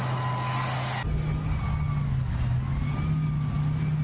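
Main battle tank driving across muddy ground: its engine running steadily, with a low hum and a high, wavering whine. The sound changes about a second in.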